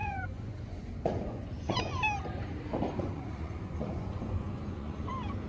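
Orange tabby cat meowing: a falling meow right at the start, a second one about two seconds in, and a short, fainter meow near the end.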